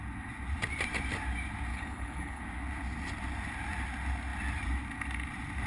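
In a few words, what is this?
wind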